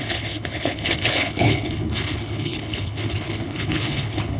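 Bubble wrap crinkling as it is unwrapped by hand, with two sharper crackles in the first two seconds.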